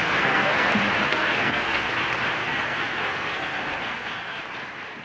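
Audience applauding, fading out steadily.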